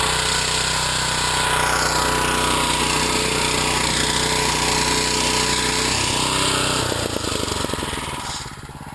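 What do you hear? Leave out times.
The small single-cylinder gasoline engine of an AXO Garden two-wheel tractor running steadily at working speed while its rototiller works the soil.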